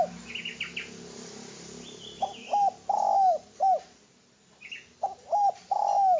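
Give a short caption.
Spotted dove cooing: six short phrases of three or four notes each.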